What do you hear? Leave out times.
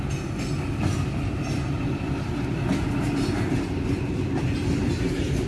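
A diesel-hauled passenger train's coaches running past at speed: a continuous rumble and clatter of steel wheels on the rails.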